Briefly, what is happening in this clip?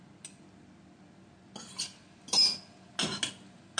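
A metal serving utensil clinking against a stainless steel pot and a ceramic plate as linguine is lifted out and served. About a dozen sharp, separate clinks.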